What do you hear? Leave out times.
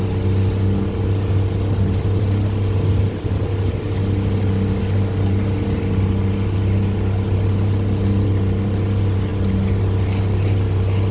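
Motorboat engine running steadily at cruising speed: a constant low hum that holds one pitch, with no throttle changes.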